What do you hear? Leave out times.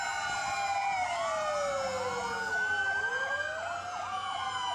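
Several fire truck sirens wailing at once, each rising and falling out of step with the others so the wails overlap and cross.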